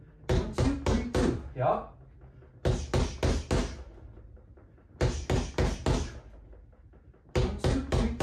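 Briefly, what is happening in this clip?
Punches landing on a doorway-mounted Quiet Punch bag in quick sets of four.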